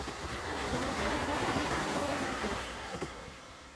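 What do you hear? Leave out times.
A long JR East suburban electric train in green-and-orange stripes passes close by at speed.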